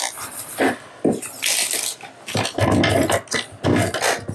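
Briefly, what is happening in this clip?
Adhesive tape pulled off a handheld tape dispenser and torn off in repeated short rips, mixed with paper being handled and pressed down, with a couple of quiet pauses.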